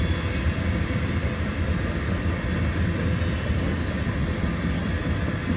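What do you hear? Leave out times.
Railroad tank cars of a freight train rolling past at a steady speed: a continuous rumble of steel wheels on the rails.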